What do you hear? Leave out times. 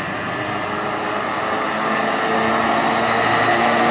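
Road traffic: a motor vehicle approaching and passing close by.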